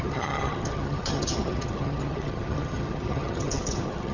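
King crab leg shell being cracked and picked apart by hand close to the microphone: a short crunch about half a second in, then small sharp cracks and clicks in two clusters, one after a second and one near the end.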